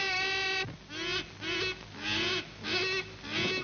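A woman's voice on an old film soundtrack holds one long note, then breaks into a run of short rising-and-falling cries, about two a second.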